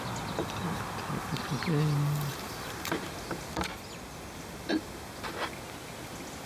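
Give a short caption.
Hands working a braided polyester rope splice on a metal table: scattered light clicks and taps as the strands and tools are handled.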